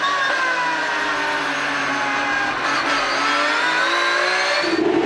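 Porsche 911 GT3 Cup race car's flat-six engine heard from inside the cockpit: the revs sink, then climb hard with a gearshift break about three seconds in. About a second before the end the sound cuts to a different, steadier engine note from another car on track.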